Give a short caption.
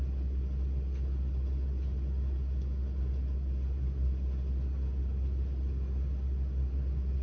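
Steady low rumble of a kitchen stove area while a pot of water heats on a gas hob.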